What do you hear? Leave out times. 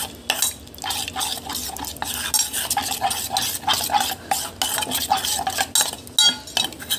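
A utensil briskly stirring a flour, black pepper and salt batter in a stainless steel bowl, with rapid, irregular clicks and scrapes against the metal as the coating paste is mixed smooth.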